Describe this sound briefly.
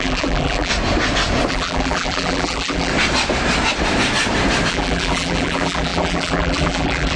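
Class 67 diesel locomotive, with its EMD V12 two-stroke engine running, hauling a dead steam locomotive and a coach slowly past.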